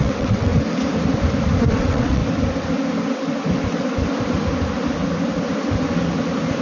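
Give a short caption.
Honeybees from an opened top-bar hive buzzing as a steady, continuous hum.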